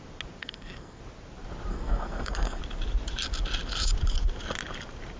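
Scraping and crackling rustle, loudest from about two seconds in to near the end, with a few sharp clicks in the first second.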